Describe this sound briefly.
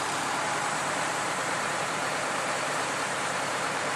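Diesel engines of a Clark Michigan wheel loader and a farm tractor running steadily at idle.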